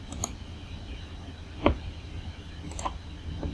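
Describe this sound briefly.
Computer mouse clicking: a handful of short, sharp clicks, some in quick pairs, over faint room tone.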